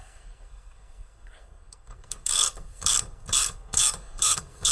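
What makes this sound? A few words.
ratchet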